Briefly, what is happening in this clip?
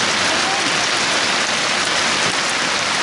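Heavy rain falling steadily on the open water of a reservoir, an even hiss.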